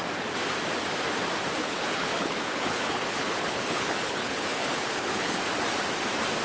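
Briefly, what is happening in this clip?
Small river in spate after two days of rain, its brown floodwater rushing and churning over rocks: a steady, unbroken white-water noise.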